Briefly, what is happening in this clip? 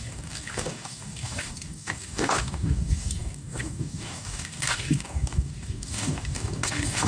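Water trickling and dripping off a raised bamboo-framed lift net, with splashes from the mesh.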